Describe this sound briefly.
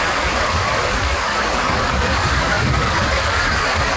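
Ocean surf washing onto a beach: a steady rushing hiss of breaking waves, with an uneven low rumble underneath.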